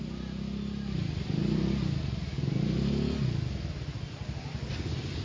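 Motorcycle engine running on the street, revving up and easing off twice.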